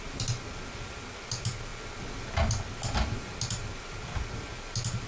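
Computer mouse and keyboard clicking: about a dozen faint, sharp clicks, many in quick pairs, with soft low thumps under some of them.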